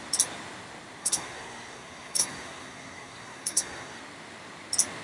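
Computer mouse clicking: five short clicks about a second apart, some in quick pairs, over near silence.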